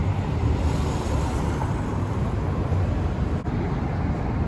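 Steady city street noise of passing traffic, with wind rumbling on the microphone.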